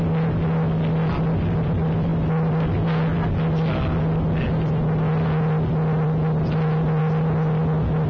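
Steady cabin drone of a Cessna Citation CJ3 business jet in flight: the whine of its twin Williams FJ44-3A turbofans and rushing airflow, with a constant low hum running through it.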